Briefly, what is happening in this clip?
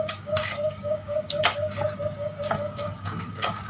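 A metal fork mashing soft boiled eggplant and okra in a glass bowl, with many irregular clinks and taps of the fork against the glass. A faint run of quick, even ticks comes and goes in the background.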